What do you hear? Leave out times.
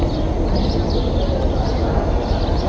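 Open-air ambience: small birds chirping over a murmur of distant voices, with a steady low rumble underneath.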